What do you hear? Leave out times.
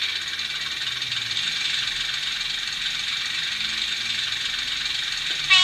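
A LokSound 5 DCC sound decoder in a Hornby OO gauge Sentinel diesel shunter model plays the engine sound through the model's small speaker.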